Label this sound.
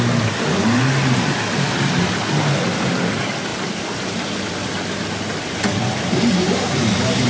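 rain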